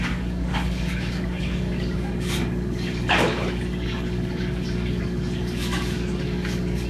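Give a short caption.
Aquarium filtration equipment (pump and sponge filter) running with a steady hum and light water sounds.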